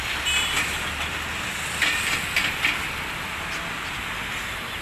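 Outdoor street noise: a steady low rumble of traffic, with a few sharp clacks about two to three seconds in.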